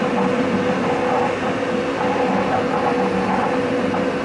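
Qidi X-Smart 3 3D printer running a print: a steady whir of its cooling fans, with a stepper-motor whine that comes and goes in short stretches as the print head moves.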